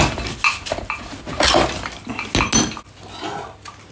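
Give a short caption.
Steel motorcycle parts and hand tools clinking and knocking irregularly while a front wheel, axle and fork are taken apart by hand.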